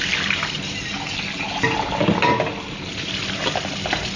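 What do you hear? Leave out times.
A steady sizzling hiss with a few sharp clinks and knocks of kitchen things.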